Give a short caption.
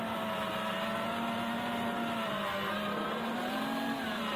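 FPV quadcopter's electric motors whining, the pitch rising and falling as the throttle changes.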